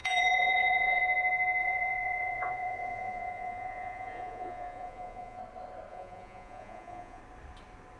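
A Tibetan singing bowl is struck once, about half a second in. It rings on in a few steady tones with a gentle wobble and slowly fades over several seconds. The bowl marks the end of a meditation practice.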